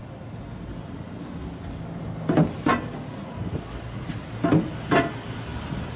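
Diesel route bus running at the stop with a steady low engine drone. Four short, loud sharp sounds come in two quick pairs, about two and a half and about four and a half seconds in.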